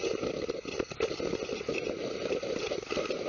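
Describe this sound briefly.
Model wooden roller coaster train running on its wooden track, its wheels rumbling and clattering, heard from a camera riding the front car.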